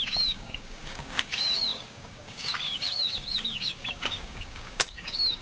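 Small birds chirping in quick runs of high, arching notes. About four and a half seconds in there is one sharp snap as a rubber-band slingshot is shot.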